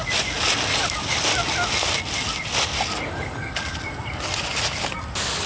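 Chickens clucking now and then, with the crackling rustle of cut grass being handled.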